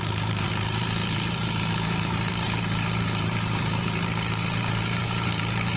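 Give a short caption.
Farm tractor engines idling steadily, with no revving or change in pitch.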